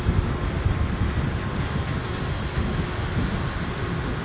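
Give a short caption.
Wind buffeting the microphone in a heavy, gusty low rumble, over the steady distant noise of a Qantas Airbus A380's four jet engines as it rolls along the runway.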